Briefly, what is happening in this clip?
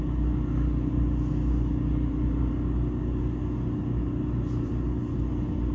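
Steady low mechanical hum and rumble.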